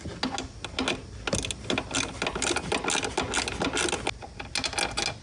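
Socket ratchet clicking in quick, uneven runs as a 12 mm bolt holding an airbag control module is backed out.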